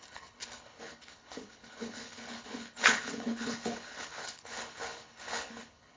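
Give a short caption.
Multitool knife blade cutting and scraping through the tape and paper of a padded mailer.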